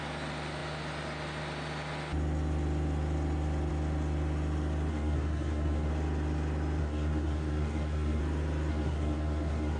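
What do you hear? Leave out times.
Wood-Mizer LT40 Wide portable sawmill running steadily, its engine driving the band blade through a squared log.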